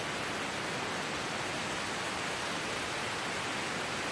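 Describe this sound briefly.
Steam-cleaner nozzle blasting a steady, loud hiss of steam onto a motorcycle windscreen to soften and lift its protective plastic film.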